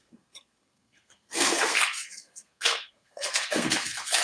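Rustling and handling noises from a plastic bag of green buckwheat being picked up and carried: a hiss-like rustle about one and a half seconds in, a short one near three seconds, then scattered rustling toward the end.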